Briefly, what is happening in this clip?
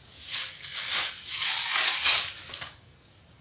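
Cut cardboard pieces being handled and slid over a cardboard sheet.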